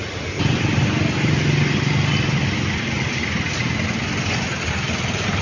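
Street traffic: motor vehicle engines running close by, with a low steady hum that gets louder about half a second in.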